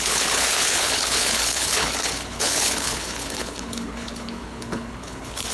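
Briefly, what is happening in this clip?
Thin plastic mailer bag crinkling and rustling as it is handled and cut open with scissors.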